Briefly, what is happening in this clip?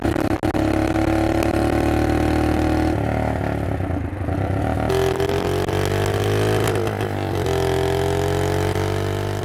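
A 200cc Lifan 163FML single-cylinder four-stroke engine in a Doodlebug minibike is being ridden. It revs up and eases off several times, its pitch climbing with each pull. The owner judges the engine to run a little lean under load.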